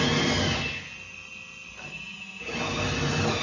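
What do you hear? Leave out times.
Hydraulic pump and valves of a Kabolite 970 RC hydraulic excavator whirring under load as the boom and arm move.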